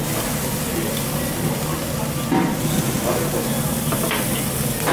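Slices of meat sizzling on a wire mesh grill over charcoal, with a few short clicks of metal tongs on the mesh, about two and a half seconds in and again near the end.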